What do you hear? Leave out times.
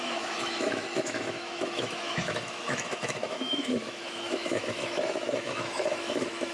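Electric hand mixer running steadily, its motor giving an even hum while the metal beaters clatter and tick against the stainless steel bowl as they beat a thick butter, sugar and egg batter.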